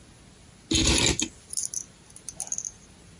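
Small costume jewelry pieces being handled. There is one short clatter about a second in, followed by a few light clicks.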